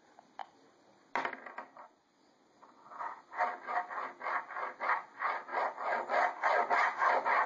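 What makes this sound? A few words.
hand rubbing wood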